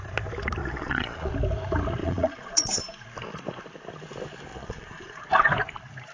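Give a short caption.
Underwater sounds of hand digging through pebbly seabed sand.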